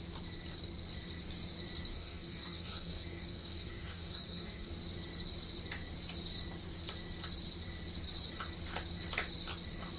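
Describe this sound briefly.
Steady high trilling chorus of night insects.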